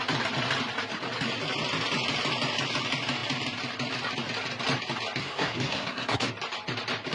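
Dhol drum beaten in a fast, steady roll, with crowd noise underneath.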